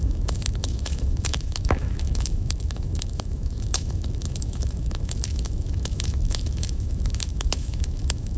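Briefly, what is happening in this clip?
Wood fire crackling: frequent short pops and snaps from the burning logs over a steady low rumble.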